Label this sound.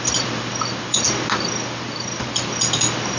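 computer mouse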